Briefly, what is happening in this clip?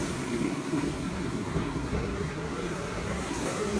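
Kintetsu electric train running past along the platform, a steady rumble and hum.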